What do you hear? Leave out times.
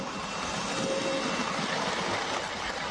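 HO-scale model steam train, a small locomotive with passenger coaches, running along the layout's track with a steady rolling noise.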